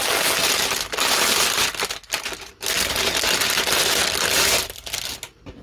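Thin clear plastic bag crinkling and rustling as hands open it and pull out a bundle of embroidery floss skeins, with a brief pause partway through; the rustling dies away near the end.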